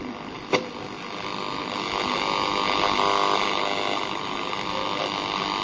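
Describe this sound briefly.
Panasonic 543 radio cassette recorder being tuned across the shortwave band.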